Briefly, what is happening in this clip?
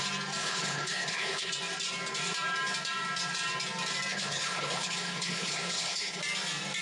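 Many large belt bells worn by Glöckler runners clanging together in a dense, continuous jangle as the group runs past, with many overlapping ringing tones.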